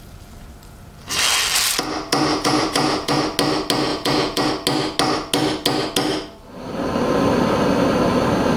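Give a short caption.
A small hammer tapping rapidly and evenly on a small steel buckle part, the taps coming in long runs with short pauses between them.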